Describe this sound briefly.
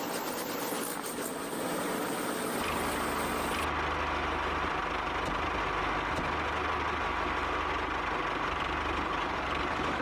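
Tractor engine running steadily.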